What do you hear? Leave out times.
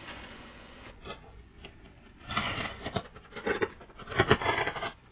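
A knife blade slitting the packing tape on a cardboard shipping box in a series of short, scratchy scraping strokes.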